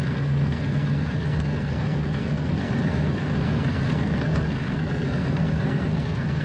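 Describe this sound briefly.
Hunslet narrow-gauge diesel locomotive's engine running steadily as the locomotive travels along the track, heard from the driver's position just behind the bonnet, with a loud, even hum.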